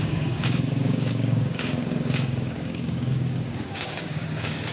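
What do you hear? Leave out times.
Arc welding on a steel-tube window grill frame: the arc crackling in spells over a steady low drone.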